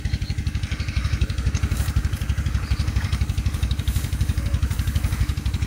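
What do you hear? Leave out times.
A steady low motor drone, with a few faint clicks.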